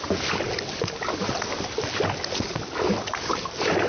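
Kayak paddle strokes in calm lake water: the blades dipping and pulling, with many small irregular drips and splashes from the blades and water moving along the hull.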